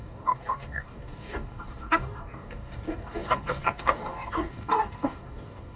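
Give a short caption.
Rhode Island Red hens clucking in short, scattered notes while they peck at food, with small clicks and taps among them.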